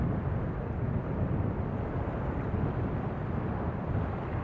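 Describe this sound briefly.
Steady wind buffeting the microphone, with small waves washing onto a sandy shore.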